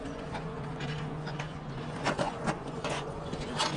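A handful of sharp clicks and knocks from an RV awning's anti-flap arm fittings being handled and fixed in place, bunched in the second half with the loudest near the end, over a faint steady hum.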